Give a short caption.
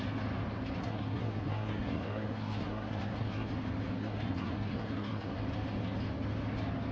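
Hitachi Zaxis 220 excavator's diesel engine running steadily, a constant low drone that does not rise or fall.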